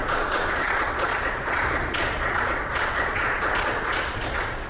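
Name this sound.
applause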